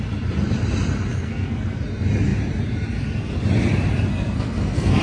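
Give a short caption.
Double-stack intermodal container train of well cars rolling past close by.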